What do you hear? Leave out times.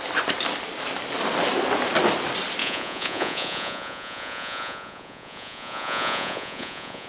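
Bedclothes rustling as someone moves in bed.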